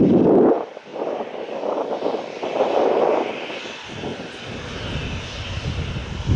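Boeing 737-800's CFM56 jet engines running at low taxi power, a steady high whine and hiss, with gusty wind rumbling unevenly on the microphone and briefly dropping away about half a second in and again around three and a half seconds in.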